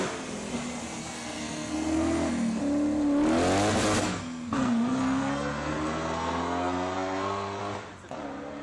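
A BMW E34 5 Series engine is run hard up a hill climb. It revs up through the gears, with the pitch falling back at a shift about four and a half seconds in and again about a second and a half before the end. It is loudest about three and a half seconds in.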